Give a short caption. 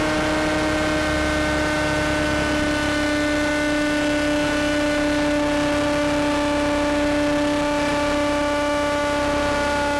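Radio-controlled helicopter's engine running at flight speed.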